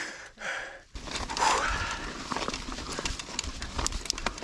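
Mountain bike riding over a rough stone-slab path: tyres and frame clattering and knocking on rocks in quick irregular knocks over a low rumble, starting about a second in.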